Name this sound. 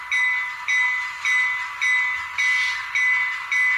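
locomotive bell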